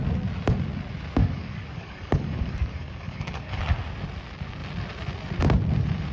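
Fireworks display: sharp bangs of bursting shells at uneven intervals over a steady low rumble. The loudest bangs come as a quick double bang at the start and another near the end.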